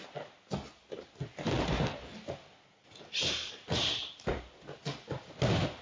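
Sparring on padded gym mats: a string of thuds and slaps from gloved strikes, feet stepping and bodies colliding, then a loud, heavy thud of a body slammed down onto the mat about five and a half seconds in.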